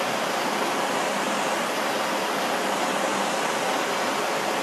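Handheld gas torch burning with a steady, loud hiss as its flame heats a jammed 3D-printer hotend tube to burn out the plastic left inside.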